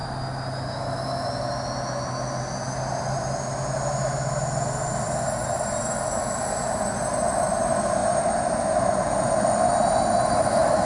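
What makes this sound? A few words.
turboprop engine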